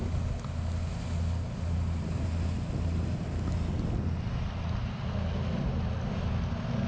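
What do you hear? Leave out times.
Wind buffeting the microphone: a loud, steady low rumble that flutters throughout.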